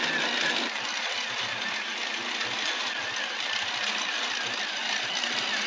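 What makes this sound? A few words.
toy motor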